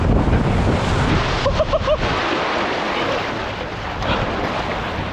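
Water rushing and wind buffeting the microphone as a rider slides down the last stretch of a water slide, then the splash into the pool about two seconds in, followed by quieter sloshing water.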